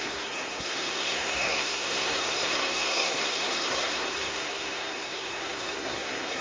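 Cordless vacuum cleaner running steadily: an even rushing whir with a faint high whine.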